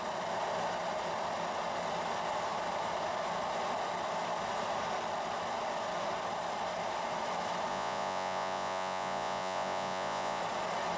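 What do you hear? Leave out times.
Homemade turbojet engine built around a turbocharger, running steadily and loudly.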